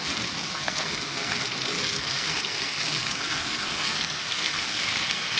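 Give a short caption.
An N-scale model InterCity train running along the track.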